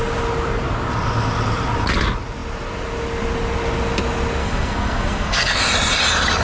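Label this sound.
fuel cap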